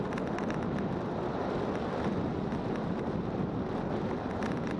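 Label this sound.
wind noise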